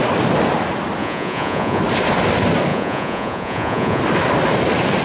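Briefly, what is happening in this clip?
Small waves breaking and washing up over a pebble beach.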